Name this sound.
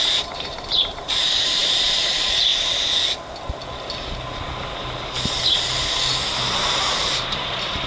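spray paint can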